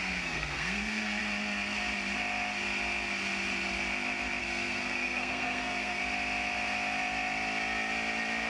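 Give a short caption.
Onboard engine of a Formula Junior single-seater racing car pulling hard.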